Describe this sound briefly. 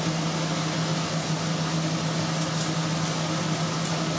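Steady low hum of commercial kitchen machinery, even throughout, with a few faint clicks of a knife touching a cutting board as tuna is sliced.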